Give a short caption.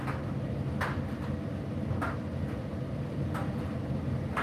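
Indesit IDC8T3 8 kg condenser tumble dryer running, its drum tumbling a load with a steady hum and scattered clicks and knocks from the clothes turning.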